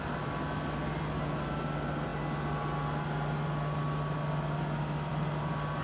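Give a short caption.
A ship's engines and machinery droning steadily, heard inside the wheelhouse while under way.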